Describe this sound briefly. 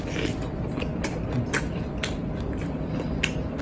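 Close-up eating sounds of a person chewing salted-egg shrimp and rice: irregular wet mouth clicks, smacks and small crunches.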